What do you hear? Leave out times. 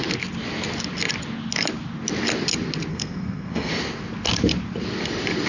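Steel lock nut being turned by fingers on the gear shaft of a lathe tailstock gearbox, run up to set the bearing float: many small, irregular metallic clicks and short scrapes of metal parts against each other.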